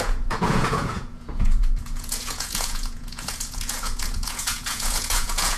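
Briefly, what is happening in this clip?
An Upper Deck Allure hockey card box being opened and its foil card packs crinkling and tearing as they are handled, in irregular rustling spells with a few sharp knocks.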